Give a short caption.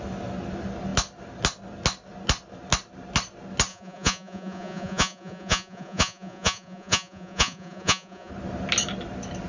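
Hammer blows on a handled punch driving a hole through a small piece of hot steel on the anvil.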